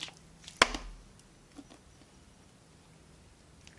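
Slimy Elasti Plasti stretchy slime being pressed and kneaded by hand: a couple of sharp pops in the first second, the loudest about a second in, then only faint small ticks over a faint steady hum.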